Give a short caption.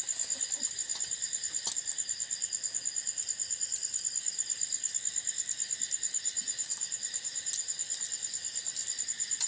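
Crickets chirping in a steady, fast-pulsing night chorus at several overlapping pitches, with faint clicks now and then.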